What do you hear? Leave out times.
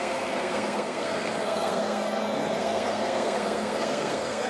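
Radio-controlled Komatsu bulldozer model driving through sand.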